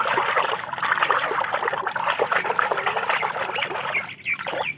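Hands sloshing and splashing in a shallow tub of water, a busy continuous swishing that breaks off about four seconds in and ends with a last short splash.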